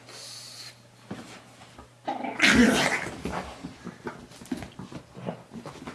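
Pug growling in play while fighting a soft toy, with a loud burst about two seconds in.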